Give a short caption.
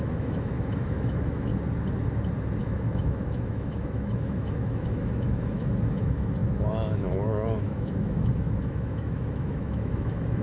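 Steady low road and engine noise of a car driving at highway speed, heard from inside the cabin.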